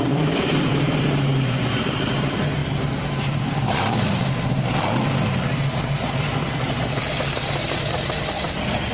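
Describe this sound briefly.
Car engine idling steadily.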